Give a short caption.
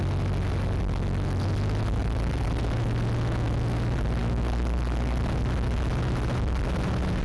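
Piper Super Cub's engine and propeller droning loudly from inside the cockpit in flight.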